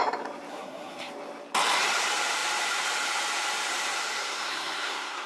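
A few light clicks, then a food processor motor switches on about one and a half seconds in and runs steadily, chopping parsley with lemon-soaked sesame seeds and oil in the bowl. Near the end it winds down.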